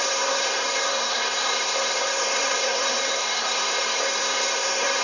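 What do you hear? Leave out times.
Laser cutter running while it cuts birch plywood: a steady hum and hiss.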